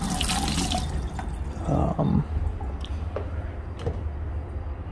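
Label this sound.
handling noise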